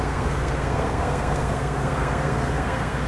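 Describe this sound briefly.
ACA P-50 electromechanical outdoor warning siren sounding a steady tone, over a constant low rumble.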